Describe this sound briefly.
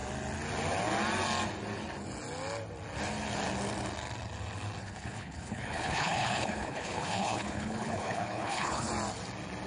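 Full-size demolition derby cars' engines running hard, revving up and down again and again over a steady din of other engines.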